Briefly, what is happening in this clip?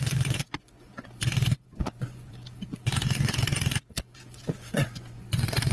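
Metal leatherworking tools and a steel bench block being handled on a wooden workbench: scraping and rattling with sharp clicks as they are moved and set down.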